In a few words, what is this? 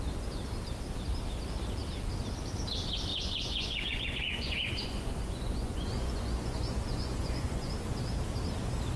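bird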